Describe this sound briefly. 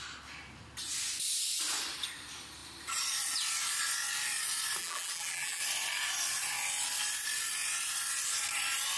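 Automatic melamine dinnerware polishing machine at work.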